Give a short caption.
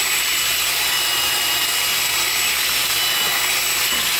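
Old electric hand mixer running steadily, its beaters whipping raw eggs in a plastic bowl.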